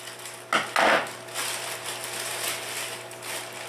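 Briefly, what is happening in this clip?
Clear plastic wrap crinkling and rustling as it is pulled off a bouquet.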